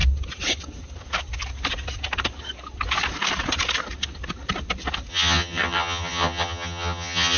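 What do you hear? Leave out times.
Scattered clicks, taps and knocks of an Acorn Electron's circuit board and plastic case being handled and put back together.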